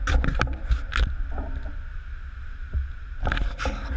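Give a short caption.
A Cannondale Gemini mountain bike ridden over gravel, heard from a frame-mounted camera: low wind rumble on the microphone, gravel crunch, and rattling knocks from the bike.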